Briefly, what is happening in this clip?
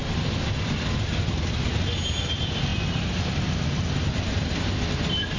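Dense traffic horns.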